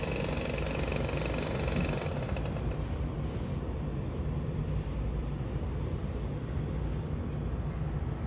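A steady low rumble with no distinct events; a faint higher hum in it fades out about two seconds in.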